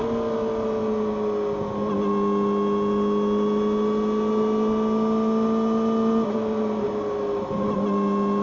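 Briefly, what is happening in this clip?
Yamaha YZF-R6 (2019) inline-four engine through an Akrapovic megaphone slip-on exhaust, on the move.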